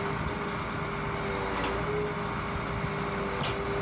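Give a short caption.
Truck engine running to drive a lorry-mounted loader crane's hydraulics as it swings and lowers a brick clamp loaded with pallets of tiles: a steady hum whose note steps slightly up and down as the crane works, with a few short knocks.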